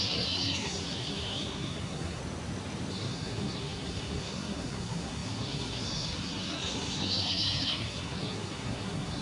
Soundscapes > Urban
Madrugada de verano desde mi ventana con viento, grillos, aves y fondo de ciudad /// Summer's dawn from my window's perspective, with wind, crickets, birds and cityscape
Son las 4am de la madrugada de enero y las aves empiezan a cantar y se escucha el leve bramido del tráfico despertar a lejos en la ciudad. Algunos grillos siguen cantando. 4am in a January morning. Morning dawn of birds can be heard, with distant early traffic, city is waking up. Some crickets are still singing. Zoom F6 + Behringer C2 pair ORTF
park, crickets, traffic